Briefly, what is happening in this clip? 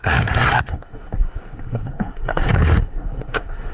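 Underwater water noise around a submerged camera: sloshing and gurgling with many sharp clicks and knocks, and a few louder splash-like bursts.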